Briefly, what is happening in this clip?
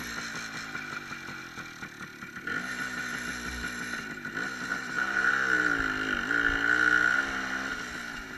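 Small motorcycle engine running while riding, its revs rising and falling.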